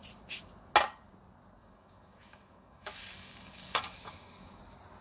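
Cooking utensil stirring and knocking in a pan, with a few sharp clinks, the loudest about a second in and another just before four seconds, and a brief hiss of frying between three and four seconds.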